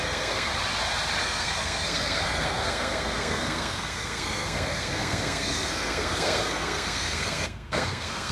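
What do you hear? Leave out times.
Pressure washer spraying a water jet onto house siding and eaves: a steady rushing hiss.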